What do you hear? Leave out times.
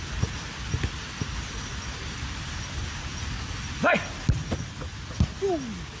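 A football being struck several times, with sharp knocks.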